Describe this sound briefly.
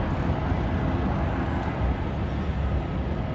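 Steady low rumble of distant traffic and engines, with no distinct events.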